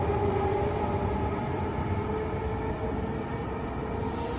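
Vivalto double-deck regional train pulling out, pushed by its E464 electric locomotive at the rear: a steady electric whine over a rolling rumble, climbing slowly in pitch as the train gathers speed and fading as it draws away.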